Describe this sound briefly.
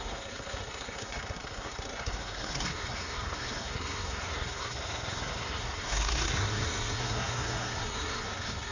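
A small engine running steadily, the running sound of a toy tractor as it drives along.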